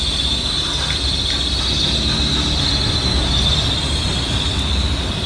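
Insects chirring in a steady, high, unbroken drone over a low rumble.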